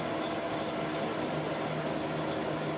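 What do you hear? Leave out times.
YT-2 two-colour printing machine running, printing and winding PE plastic film: a steady mechanical whir and hum.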